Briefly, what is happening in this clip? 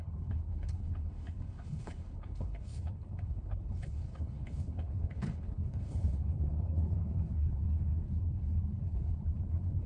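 Interior cabin sound of a BMW X3 xDrive30d (G01), its 3.0-litre inline-six diesel and tyres making a steady low rumble while driving.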